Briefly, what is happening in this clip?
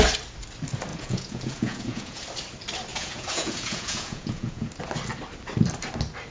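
Small dog scrambling after a laser dot on carpet.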